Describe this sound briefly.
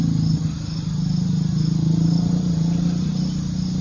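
Crickets and other insects calling steadily.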